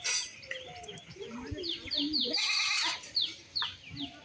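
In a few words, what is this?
cast net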